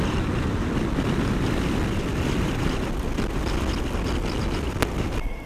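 Motorcycle riding at speed in a strong crosswind: heavy wind buffeting on the microphone over engine and road noise. About five seconds in, the sound changes abruptly to a steadier running noise with a faint high whine.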